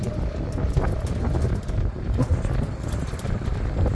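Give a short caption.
Farm tractor engine running as the tractor drives with its front loader, heard under gusty wind buffeting the microphone.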